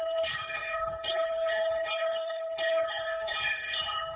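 Large hanging temple bells rung by hand, their clappers pulled against the bell, about eight strikes at uneven intervals of roughly half a second to a second. Each strike rings on with a sustained tone that overlaps the next, and a second bell with a higher pitch joins in.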